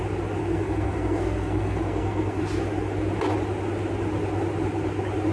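Steady low hum with a single sharp clink about three and a half seconds in, as a miniature glass liquor bottle is set down among others on a wooden tray.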